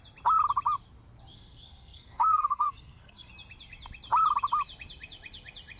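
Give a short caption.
Zebra dove calling.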